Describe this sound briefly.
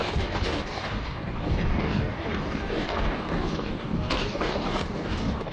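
Mountain bike being ridden over a rough trail: tyre noise with rattling and knocking over bumps, and wind rumbling on the microphone.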